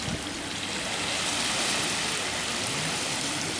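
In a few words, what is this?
ambient noise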